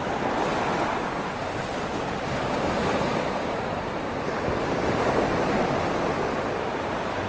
Frontignan, France - The beach of Frontignan
Sounds of the waves on the Frontignan beach. Recording made walking through the beach during 500 meters.
4 May 2016